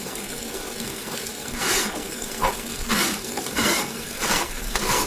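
Tap water pouring steadily into a laundry tub and running down its freshly snaked drain. From about one and a half seconds in, a gurgling surge comes roughly every two-thirds of a second as the drain gulps water and air.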